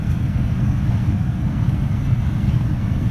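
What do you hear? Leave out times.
Steady, deep cabin roar of a Boeing 787-9 airliner in descent, heard from a window seat beside its GE GEnx-1B engine: engine and airflow noise, even in level.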